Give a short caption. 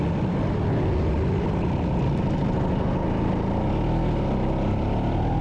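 Two-stroke Vespa PX scooter engine running steadily under way, mixed with wind and road noise.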